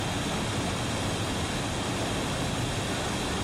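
Iguazu Falls in flood, heard close up: a loud, steady rush of falling water.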